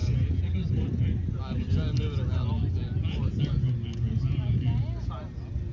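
Distant voices of people talking, faint and scattered, over a loud, steady low rumble.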